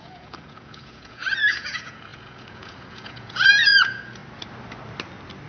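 A young child's high-pitched squeals: two short ones about two seconds apart, the second louder.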